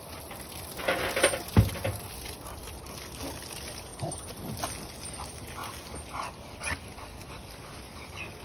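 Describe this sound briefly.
A dog making scattered short sounds.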